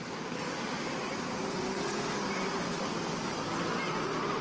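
Outdoor street noise with a motor vehicle's engine hum, growing a little louder over the last couple of seconds.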